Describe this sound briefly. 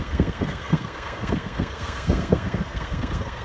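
Heavy truck tractor unit's diesel engine running as it slowly tows a low-loader trailer carrying a railway carriage, an uneven low rumble throughout.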